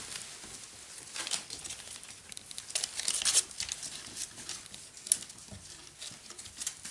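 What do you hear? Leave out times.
Irregular crinkling and rustling from a seven-week-old Parson Russell Terrier puppy chewing and moving about on fleece bedding.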